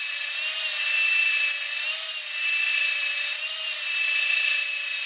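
Cordless drill running steadily, spinning a flexible ball-type glaze-busting hone inside a Land Rover 300Tdi cylinder bore to deglaze the bore wall. It makes a steady motor whine over a hiss, with slight dips in pitch every second or two.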